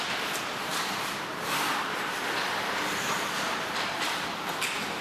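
Ice hockey practice on a rink: steady scraping and hiss of skates on the ice, with a few sharp clacks of sticks and pucks.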